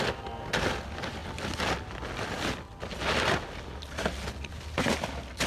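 Plastic rubbish bags and a paper cement sack rustling and crinkling as they are pulled and pushed aside by hand, in irregular bursts with a few sharper crackles.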